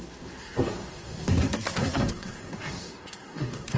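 BMX bike landing and hitting the concrete of a skatepark: a sharp thud about a second in, then a louder cluster of knocks and clattering, with more hits near the end.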